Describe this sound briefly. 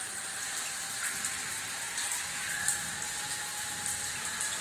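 Steady rain falling, a constant hiss with many small drops ticking on hard surfaces.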